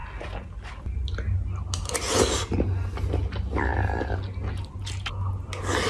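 Close-miked chewing and mouth sounds of a person eating, irregular and wet, with a louder noisy stretch about one and a half seconds in.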